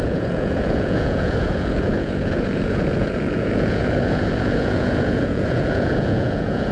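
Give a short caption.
Bajaj Pulsar 200NS single-cylinder engine running at road speed under steady wind rush over the microphone.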